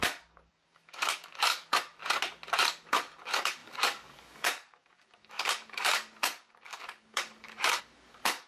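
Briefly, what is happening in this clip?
Hard plastic clicks and clacks from a Nerf blaster's mechanism being worked over and over without darts, sharp and quick, often several in a row with short pauses between runs.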